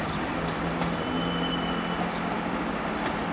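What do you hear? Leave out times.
Diesel train running along the line: a steady engine hum under an even rumble of wheels and track.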